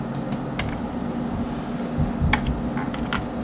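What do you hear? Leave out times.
Computer keyboard keys being pressed: about nine or ten short clicks, scattered singly and in small clusters, over a steady low hum.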